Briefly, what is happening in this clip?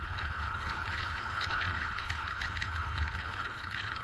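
Wind rushing and buffeting over the camera microphone as a paraglider glides in to land, swelling and easing with the airspeed.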